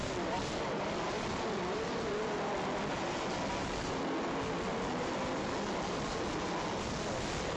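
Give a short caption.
Several radio-controlled 4WD off-road racing cars running on a dirt track, their motors rising and falling in pitch as they accelerate and brake through the corners.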